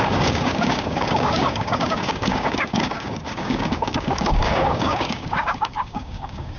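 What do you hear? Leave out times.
A flock of hens clucking as they rush out of a coop, with wings flapping and feet scrabbling on its wooden ramp.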